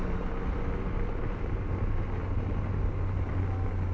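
Yamaha Tracer 900 GT's three-cylinder engine running steadily under way, with wind rushing over the microphone.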